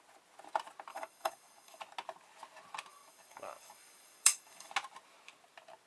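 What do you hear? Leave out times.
Irregular small clicks and clinks of a hair straightener's metal housings and hinge parts being pried and worked apart by hand.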